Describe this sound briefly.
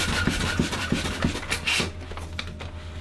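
Hand pump pushing air into long 260 twisting balloons.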